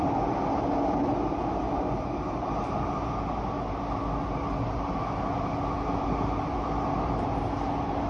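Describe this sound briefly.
Inside an SMRT C151B metro car running in a tunnel.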